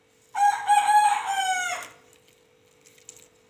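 A rooster crowing once, about half a second in: a single call of about a second and a half that drops in pitch as it ends. A faint steady hum runs underneath.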